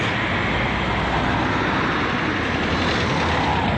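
Road traffic on a street: a steady rush of passing cars' tyres and engines.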